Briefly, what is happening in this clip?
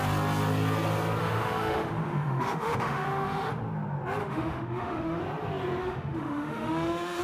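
Ford Mustang drift car's engine revving hard, its pitch rising and falling again and again as it is held in a slide, with tyres squealing and skidding.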